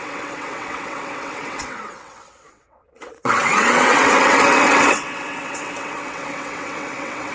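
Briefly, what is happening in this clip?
Electric hand mixer beating egg whites at low speed, a steady motor whine.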